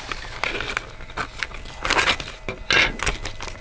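Clear plastic zip-top bag crinkling and rustling as it is handled and pulled open, in irregular bursts that are loudest about two and three seconds in.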